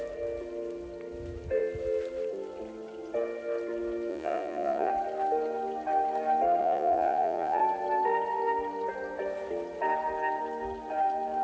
Soundscapes > Nature
Public alarm for midday in Magome, Japan. 17/1/25
publicaddress, alarm, Japanese, Town, midday, middayalarm, alert